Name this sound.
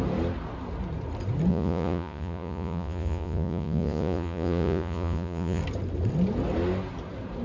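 car engine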